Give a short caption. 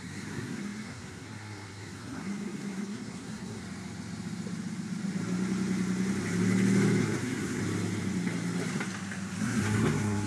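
Rock crawler's engine working at low speed as the rig climbs over granite ledges, revving up and easing off in uneven surges.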